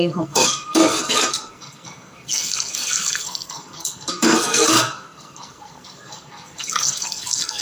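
Water poured into an aluminium pressure cooker of chicken masala, splashing, with metal clanks of a vessel against the pot, the loudest about four and a half seconds in. This is the water being added before the biryani rice goes in.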